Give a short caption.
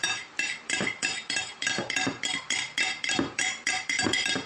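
Metal fork and spoon clinking and scraping on a plate as the last of a meal is scooped up.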